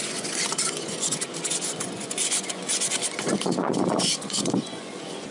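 Polystyrene foam sheet being cut and worked free by hand: scratchy crackles and scrapes, with a louder squeaky rubbing of foam about three and a half seconds in.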